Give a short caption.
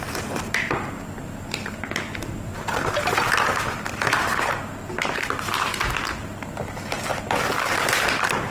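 MRE food packs being unpacked by hand: packaging rustling, crinkling and tearing in irregular bursts, with sharp clicks and knocks in between.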